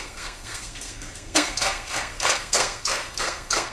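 Hand pepper mill being twisted over raw chicken breasts: a run of short gritty grinding strokes, about three a second, growing stronger from about one and a half seconds in.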